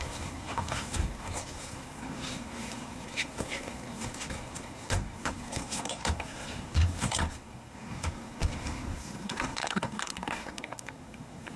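Light plastic clicks and taps of a laptop's palmrest and case parts being handled, lifted and set down. They come in scattered clusters, the loudest about nine and a half seconds in.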